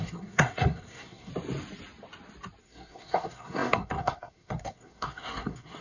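Handling noise from a homemade suitcase drum kit being set up: scattered soft knocks, taps and rustles as the suitcase and its wooden foot pedals and cords are moved into place, with the loudest knock at the very start.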